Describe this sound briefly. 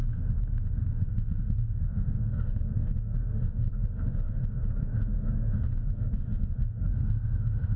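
Steady low rumble of wind buffeting the microphone and wheels rolling over a dirt trail as a dog pulls a dryland mushing rig along at speed, with scattered small ticks of gravel.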